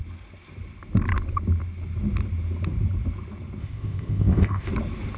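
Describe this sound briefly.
Sea swell surging and splashing around a kayak in a small sea cave, heard from a camera on the bow, rising and falling in loud irregular surges with a deep rumble underneath.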